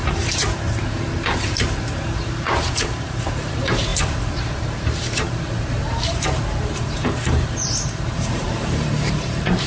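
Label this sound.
sandpaper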